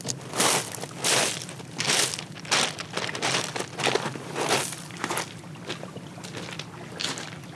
Costabela, Rijeka, walking on beach
walking on beach.
recording setup: M/S (Sony stereo condenser via Sony MD @ 44100KHz 16Bit